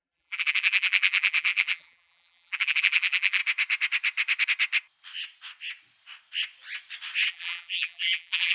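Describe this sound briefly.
Magpies chattering: fast, dry rattling calls.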